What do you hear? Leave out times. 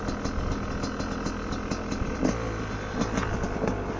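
Dirt bike engine running while riding, under heavy wind noise on the microphone.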